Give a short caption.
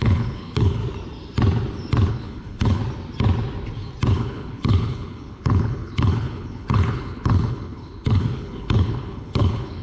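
A basketball dribbled continuously on a concrete court: sharp bounces in a steady, even rhythm.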